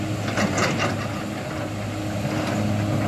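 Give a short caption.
Kobelco SK200 hydraulic excavator's diesel engine running steadily under working load as the machine digs river mud.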